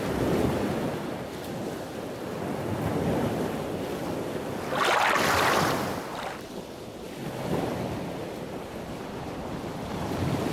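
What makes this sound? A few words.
rushing noise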